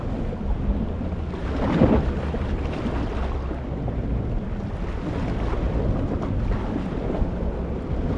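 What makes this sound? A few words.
ocean waves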